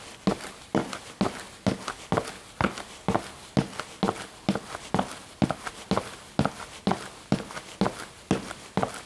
Sound effects > Human sounds and actions
footsteps, tile, fast walk
tile, foley